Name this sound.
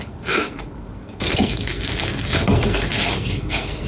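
mixing bowl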